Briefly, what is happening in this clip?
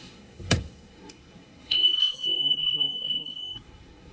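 A wooden feed-cup cabinet being handled: a knock.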